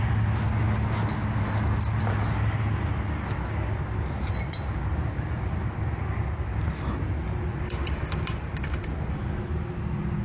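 A few light metallic clicks and clinks from a combination wrench being handled, with a quick run of clicks near the end, over a faint steady low hum.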